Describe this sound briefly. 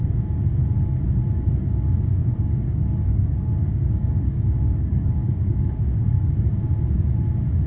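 Steady cabin noise of a Boeing 787-8 climbing out just after takeoff: a loud, deep rumble of its engines and airflow at climb power. Two faint steady hums sit above it, one of them pulsing.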